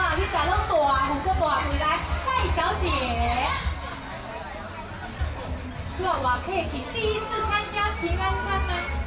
豐年公園, Beitou, Taipei City - Community party
Community party, Sony PCM D50 + Soundman OKM II